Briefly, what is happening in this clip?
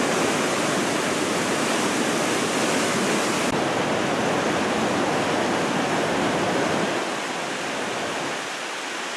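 Whitewater river rushing through a narrow rock chute: a loud, steady rush of churning water.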